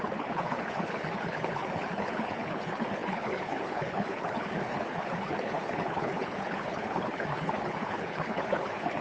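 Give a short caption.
Small creek flowing: a steady, unbroken burble of running water.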